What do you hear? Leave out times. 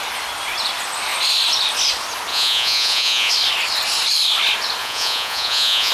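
Small birds chirping and twittering in quick runs of short calls over a steady background hiss.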